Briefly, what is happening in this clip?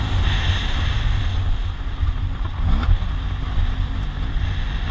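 BMW R1200GS Adventure's boxer-twin engine running under way, largely buried in wind buffeting on the camera microphone.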